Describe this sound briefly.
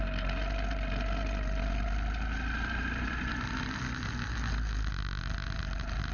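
Go-kart engine running hard, its pitch rising and falling again and again as the kart speeds up along the straights and slows into the corners.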